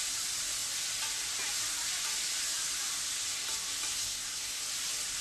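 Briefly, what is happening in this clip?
Pad thai rice noodles frying in their sauce on a large flat pan, a steady sizzle as they are stirred and tossed with a metal spatula and ladle.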